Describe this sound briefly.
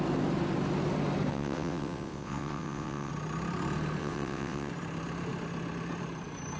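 JCB backhoe loader's diesel engine running steadily while the machine works.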